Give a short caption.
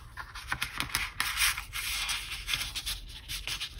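Paper and card being handled: faint, irregular light rustling and scraping.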